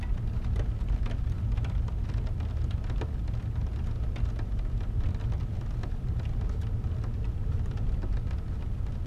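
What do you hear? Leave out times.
Heavy rain on a car's windshield and roof, heard from inside the cabin over a steady low rumble.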